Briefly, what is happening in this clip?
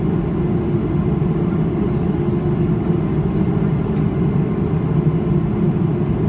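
Steady low roar of a Boeing 777-300ER's GE90-115B turbofan engines heard inside the cabin over the wing, as the airliner climbs out after takeoff.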